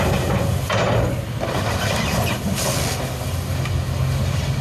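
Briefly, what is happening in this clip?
Hydraulic excavator's diesel engine running steadily under load, with several crashes and clanks of brick and timber debris as the building is torn down.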